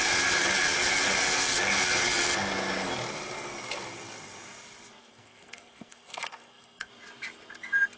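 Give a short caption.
Bowl gouge cutting the inside of a large jacaranda bowl spinning on the lathe: a steady hissing scrape of wood being cut, over a faint whine from the lathe, with a few short breaks.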